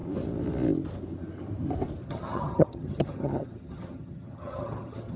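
A woman breathing hard through her exertion, with short irregular exhaled puffs. Two sharp clicks come a little over two and a half seconds in.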